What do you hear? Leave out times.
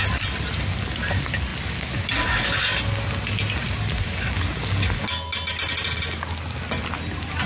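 Two pieces of meat sizzling in a hinged wire grill basket over charcoal embers, with clicks and scrapes of a fork against the meat and the wire.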